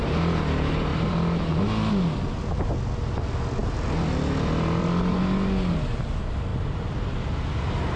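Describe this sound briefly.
BMW motorcycle's engine pulling through the gears in city traffic. Its pitch rises and drops back at each shift.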